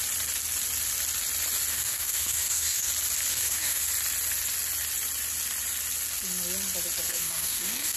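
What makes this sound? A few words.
frying food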